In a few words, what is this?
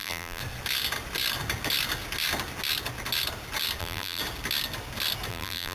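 ratchet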